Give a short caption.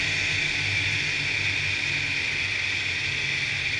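Polaris Indy snowmobile's two-stroke engine running steadily under way on the trail, with a steady high whine over a low hum.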